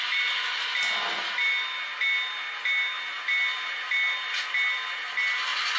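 HO-scale Athearn GP38-2W model locomotive's DCC sound decoder playing a running diesel engine with the locomotive bell ringing steadily, about one and a half strikes a second. A sharp click about a second in.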